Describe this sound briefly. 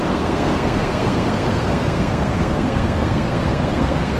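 Steady rushing water, as of a mountain stream or waterfall, making a loud, even noise.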